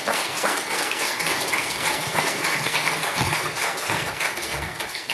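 Audience applauding: steady clapping that starts right away and dies down near the end.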